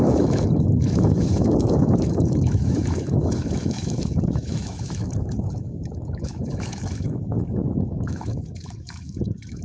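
Shallow muddy water sloshing and splashing as a person wades and gropes with both hands under the surface, loudest at first and dying down near the end.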